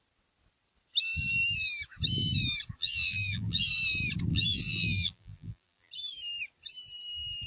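Hand-blown fox call giving a run of short, high-pitched squeals that fall in pitch, about five in quick succession, then two more after a brief pause. It imitates a rabbit in distress to draw a fox in.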